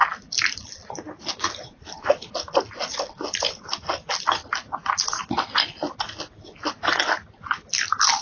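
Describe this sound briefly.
Close-miked chewing of crunchy food, a dense, irregular run of crisp crunches and wet chews. The mouthful is rice with fried roselle leaves and bamboo shoots.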